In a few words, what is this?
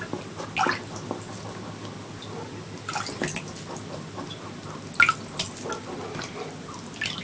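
water drips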